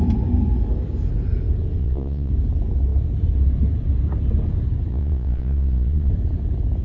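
Steady low rumble of a car driving: road and engine noise, with a few faint ticks.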